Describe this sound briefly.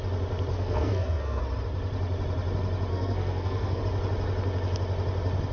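Macbor Montana XR5's parallel-twin engine pulling hard from a standstill.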